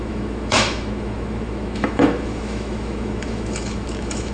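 Two sharp clinks of a measuring spoon against a glass mixing bowl, about a second and a half apart, each with a short ring, while salt water and dish soap are being mixed.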